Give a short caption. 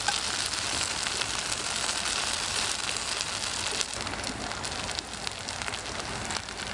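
Steak and hash browns sizzling in rendered beef fat in a pan over a wood stove, a steady hiss with scattered small pops and crackles.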